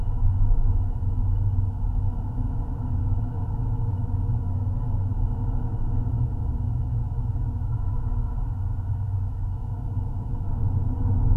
Geophone recording from fence along Kal-Haven Trail
Van Buren County, Michigan, United States, July 2022